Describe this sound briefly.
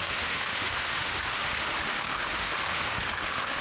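A motorcycle on the move: a steady rushing noise with a low engine rumble underneath.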